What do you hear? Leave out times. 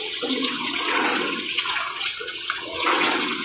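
Water gushing from a jack pump's discharge pipe, splashing over a hand held in the stream and onto a concrete floor.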